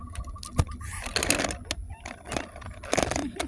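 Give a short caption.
Irregular clicks, scuffs and rustles close to the microphone over a low rumble.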